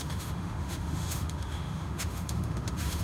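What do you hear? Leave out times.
Microfiber cloth wiping and rubbing grime off a metal transmission casing: scattered short scuffs and rustles over a steady low rumble.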